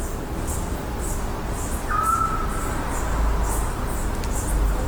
night sonic scape with small owl, crickets, bats, cars
Trieste, Italy, 7 September 2013